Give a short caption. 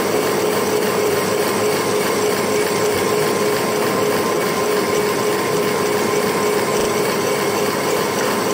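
Electric fan running steadily indoors: a soft, continuous whoosh of moving air with a faint, even motor hum.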